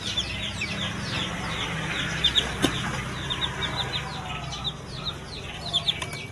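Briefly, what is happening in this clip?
Newly hatched chicks peeping.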